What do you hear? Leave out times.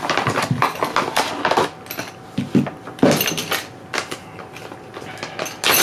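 Plastic packaging bags crinkling and rustling as camera rig parts are unwrapped.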